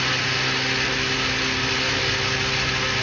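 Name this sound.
machine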